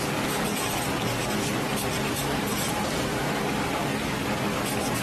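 Pencil writing on paper: faint scratching in short strokes as letters and numbers are written.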